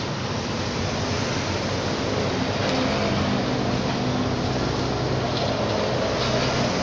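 Road traffic: a steady rush of passing vehicle noise with a low engine hum, swelling gradually toward the middle and staying up.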